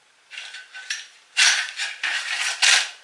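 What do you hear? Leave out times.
Parts of a Cobra CT-1023 metal detector (shaft tubes and plastic armrest) clattering and knocking against each other and the cardboard box as they are handled and unpacked.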